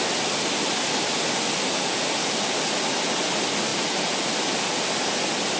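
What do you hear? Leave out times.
Waterfall and rocky creek rushing, a steady, unbroken roar of falling water.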